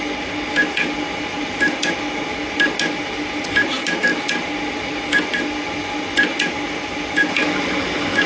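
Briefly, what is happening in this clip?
Artillery Genius Pro FDM 3D printer running a print at 60 mm/s.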